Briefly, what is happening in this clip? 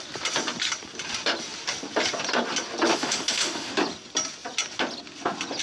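Goats eating dry old bread from a hand at a pen fence: a quick, irregular run of crunches and clicks.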